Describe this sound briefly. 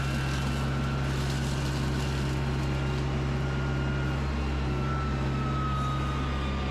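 John Deere 60G compact excavator's diesel engine running steadily under load.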